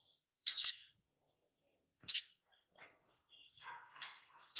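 Olive-backed sunbird calling: three short, sharp, high chirps spaced a second or two apart, with faint softer twittering just before the last one.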